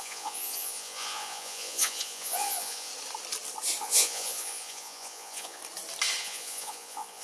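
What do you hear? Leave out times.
Animal calls.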